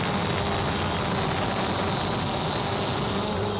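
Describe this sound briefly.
A camera drone's electric motors and propellers humming in several pitches that shift up and down as it manoeuvres.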